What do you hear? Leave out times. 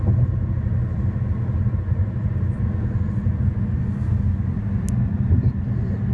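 Car cabin noise while driving at highway speed: a steady low rumble of road, tyre and engine noise, with one sharp click late on.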